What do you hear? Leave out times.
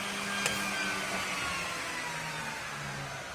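Holz-Her edge bander running, a steady motor hum with several fixed tones.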